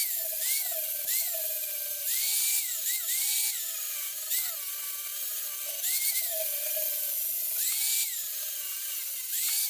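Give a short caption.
Angle grinder with a sanding disc shaping a wooden axe handle.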